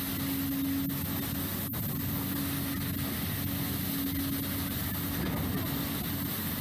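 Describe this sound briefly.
Heavy machinery running steadily: a mobile crane's engine and hydraulic system driving a crane-mounted hydraulic brush cleaner for coal wagons. A steady low hum runs through it and breaks off briefly a few times.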